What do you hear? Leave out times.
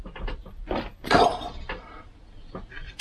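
Light, irregular metallic clicks and clinks of two open-ended spanners on a pair of locked nuts on the exhaust stud of a Lambretta cylinder barrel, as the double nuts are worked loose.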